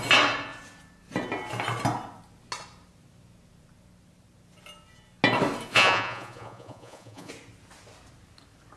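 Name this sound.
metal parts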